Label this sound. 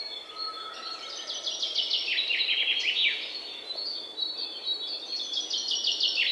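bird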